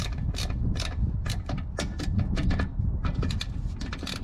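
Socket ratchet with a 10 mm socket clicking as it undoes the bolts that hold a drum-brake wheel cylinder to the backing plate. The clicks come in quick, irregular runs, with a short pause about midway.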